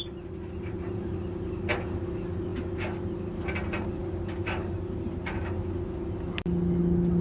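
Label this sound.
boat engine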